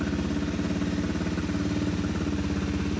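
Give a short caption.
Honda CRF250L's 250 cc single-cylinder engine idling steadily through its Yoshimura aftermarket exhaust.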